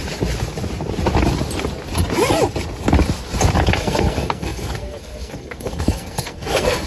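Wood fire crackling and popping irregularly in the firebox of a steel camp stove.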